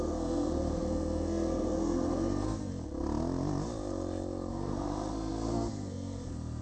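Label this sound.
motorcycle engine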